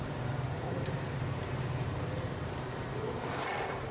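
A steady low mechanical hum with a few faint clicks and a brief noisier sound a little before the end.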